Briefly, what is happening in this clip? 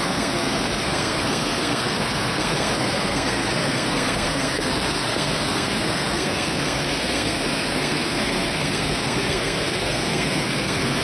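Small cascade of water pouring over a rock ledge into a shallow stream pool, a steady, even rushing.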